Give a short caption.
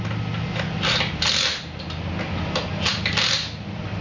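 Workshop tool noise.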